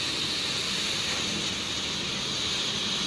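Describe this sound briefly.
Oxy-fuel cutting torch hissing steadily as its oxygen jet cuts through steel plate.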